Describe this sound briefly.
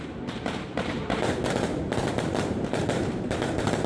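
Aerial fireworks display.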